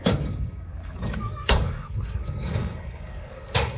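Hard wheels rolling on skatepark concrete with a steady low rumble, broken by three sharp impacts of the ride and landings, about a second and a half to two seconds apart.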